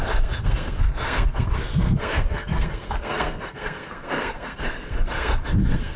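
A runner's hard, heavy breathing with the repeated thud of footfalls on dry forest floor, picked up by a head-mounted camera. Breath and steps ease for a moment a little past halfway, then pick up again.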